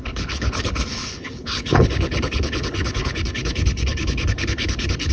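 Marker scribbling on paper in rapid back-and-forth strokes, the tip of a marker that is drying out, with one short knock about two seconds in.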